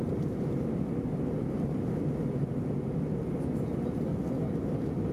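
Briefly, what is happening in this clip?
Steady cabin noise of an Airbus A320 in flight: a low, even drone of engines and airflow heard from a window seat, with no change in level.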